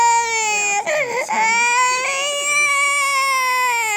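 A young girl crying loudly in long, high wails, with a short broken sob about a second in, as a sample is taken from her for a medical test.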